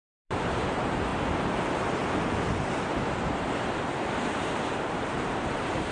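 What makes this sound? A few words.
ocean waves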